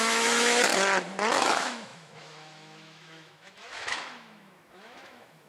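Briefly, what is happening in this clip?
Hill-climb racing cars' engines revving hard through the corners, pitch rising and falling with each gear change and lift.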